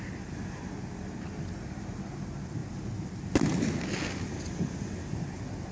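Steady street traffic noise, with one sharp bang about three seconds in that trails off in a rumble over about a second.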